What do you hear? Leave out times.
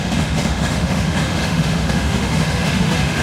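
Freight train wagons, covered hopper cars and open gondolas, rolling past on steel rails: a steady rumble with the clickety-clack of wheelsets over rail joints and a constant high ring.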